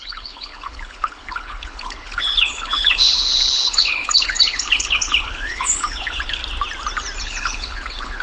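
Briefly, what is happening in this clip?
A chorus of several songbirds singing together: overlapping quick chirps, trills and sweeping whistles.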